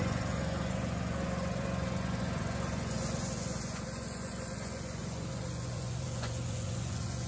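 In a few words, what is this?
mini skid steer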